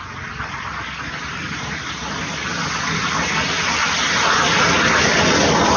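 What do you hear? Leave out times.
A vehicle passing by.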